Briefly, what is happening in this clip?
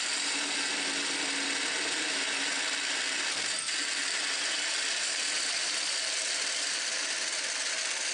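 Cordless drill spinning a hole saw that cuts through the sheet-metal radiator support, a steady grinding whir.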